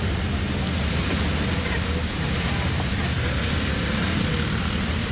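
ATV (quad bike) engine running steadily while riding, heard as an even low rumble with a hiss over it.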